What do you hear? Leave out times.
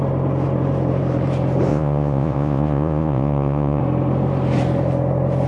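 Honda CBR650R inline-four motorcycle engine running at steady revs.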